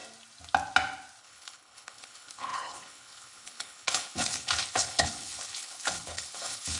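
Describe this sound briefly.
Metal spoon scraping and knocking against a nonstick kadai as grated coconut is stirred into a frying onion and chilli mix, with frying sizzle underneath.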